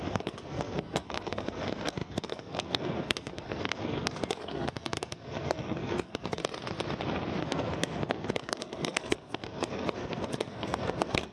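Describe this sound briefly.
Fireworks display in full barrage: shell bursts, bangs and crackle overlap without a break.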